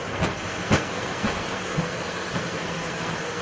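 Boeing 737 MAX 8 rolling out on the runway after landing, heard in the cockpit: a steady rumble and hiss, with regular thumps about twice a second from the nose wheel bumping over the runway surface. The thumps come slightly further apart as the aircraft slows.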